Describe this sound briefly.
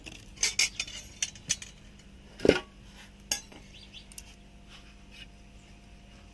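Stainless-steel pot and bowl clinking and knocking as they are handled on a hard floor, a string of sharp strikes with some ringing.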